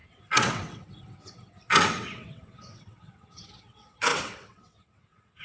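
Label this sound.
hammer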